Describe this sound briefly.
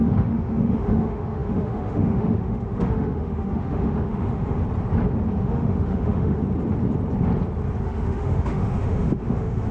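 Cessna 150's engine running steadily on final approach.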